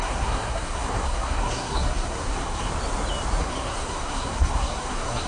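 Beach ambience: a steady low rumble of wind and surf, with faint short high bird calls scattered through it.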